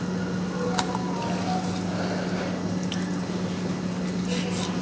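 Knife sliding between the skin and flesh of a raw salmon fillet as the skin is pulled away: soft, wet squishing, with a sharp click about a second in and another near the end.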